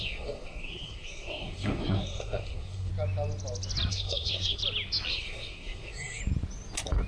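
Small birds singing in woodland: scattered chirps and a run of quickly repeated trilled notes, over a faint low steady hum. A single sharp click comes near the end.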